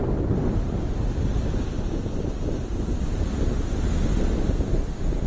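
Heavy surf in a gale-driven rough sea, waves breaking and washing up the beach in a continuous wash of noise. Strong wind buffets the microphone throughout.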